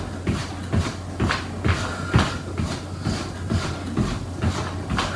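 Sneakered feet marching in place on an exercise mat, soft even footfalls about twice a second, over a steady low hum.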